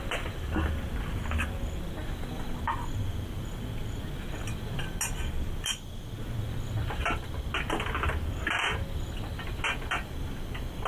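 Kitchenware and a rice cooker being handled: scattered clinks and knocks, the sharpest about five and a half and eight and a half seconds in. Crickets chirp steadily in the background.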